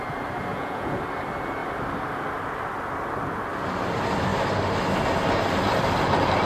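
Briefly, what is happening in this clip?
Street-cleaning truck working.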